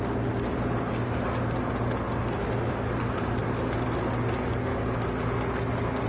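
Lionel electric model train running on toy track, its tank cars' wheels rolling with a steady rumble over a steady electric hum, with light clicking from the wheels on the rails.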